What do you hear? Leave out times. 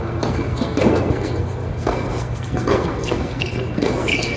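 Tennis ball being hit by rackets and bouncing on an indoor hard court during a rally.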